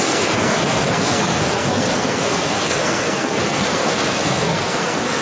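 Waves in a towing tank washing against the automated wave-absorbing beaches along the tank wall, a steady rush of water that eases a little as the beaches dissipate the wave energy and the tank calms.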